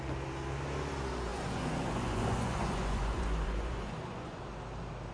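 A vehicle passing by: a low rumble with a steady engine or motor hum that builds to its loudest about two and a half to three and a half seconds in, then fades.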